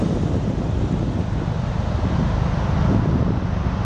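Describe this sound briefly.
Lockheed C-130 Hercules four-engine turboprop passing low directly overhead on landing approach.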